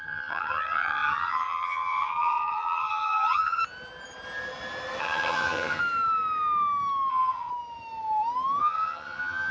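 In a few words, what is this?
siren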